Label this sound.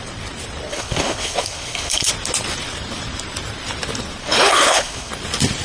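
zipper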